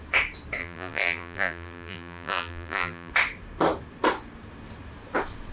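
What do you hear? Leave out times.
A masseuse's hands giving percussive strokes on the back.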